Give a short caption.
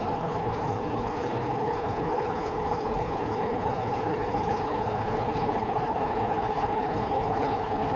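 Inside a Kintetsu 1000 series electric train: the steady hum of the train's equipment.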